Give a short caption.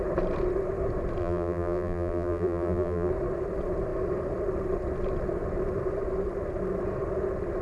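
Riding noise from a moving e-bike: a steady low rumble of wind and tyres on the paved cycle path, with a constant hum.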